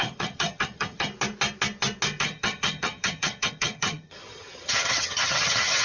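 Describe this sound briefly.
Gasless flux-cored wire-feed (MIG) welding arc of an M100 Plus multi-purpose welder on steel plate.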